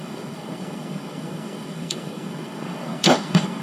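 A compound bow being shot: a brief faint tick about two seconds in, then the loud sharp crack of the string releasing the arrow near the end, followed about a third of a second later by a second, shorter crack.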